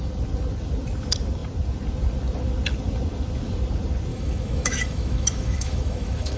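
A few light clinks of cutlery on plates and bowls, the loudest a quick cluster about four and a half seconds in, over a steady low rumble of wind on the microphone.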